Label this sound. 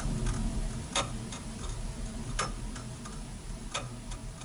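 ticking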